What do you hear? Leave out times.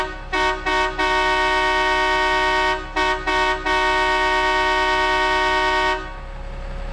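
Hough H80B wheel loader's air horn blowing loud in a string of short toots and long blasts.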